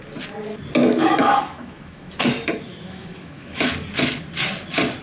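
Kitchen utensils and a pan being handled while making chapatis: a loud clatter about half a second in, a sharp knock, then four quick strokes near the end.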